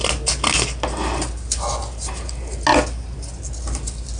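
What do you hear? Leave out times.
Scissors cutting cardboard in irregular snips, with the rasp and clicks of cardboard pieces being handled.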